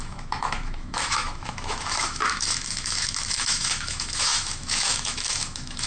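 An Upper Deck SP Game Used hockey card box and its pack being torn open by hand: irregular crinkling and tearing of the wrapper and cardboard, thinning out near the end.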